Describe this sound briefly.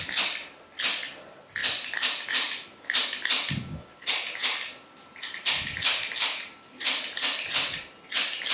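Handheld chiropractic adjusting instrument firing against the spine.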